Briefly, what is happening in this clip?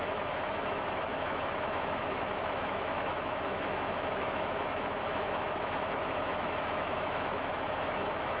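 The diesel engine of an old Brossel-built railcar idling steadily while the railcar stands still.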